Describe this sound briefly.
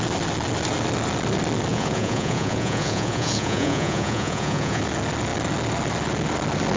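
Cessna 172's piston engine and propeller running at low power through the landing and rollout, heard inside the cockpit with heavy wind noise.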